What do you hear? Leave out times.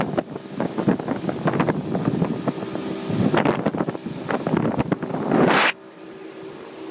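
Flats boat's outboard motor running at steady speed as the boat planes across calm water, a steady drone under wind and water hiss.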